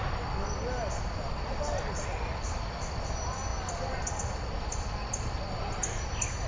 Soundscapes > Urban
PickelballSummerDay September 1 2025 mixdown
An enjoyable soundscape of the unique sounds of pickleball being played at a park in a small, southern Illinois town. Recorded on Monday September 1 2025. Equipment: Recorder Sound Devices Mixpre 3 ii Mics- Sennheiser MKH 8020 Sennheiser MKH 416
Athletic, Community, Neighborhood, Pickleball